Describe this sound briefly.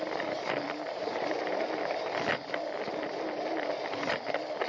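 Plarail toy train's small battery motor and gearbox whirring steadily as it runs along plastic track, heard close up, with frequent irregular clicks and rattles from the wheels passing rail joints.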